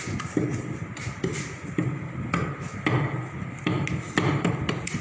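Hand rammer striking damp moulding sand packed in a moulding box, repeated dull thuds about two a second as the sand is rammed down.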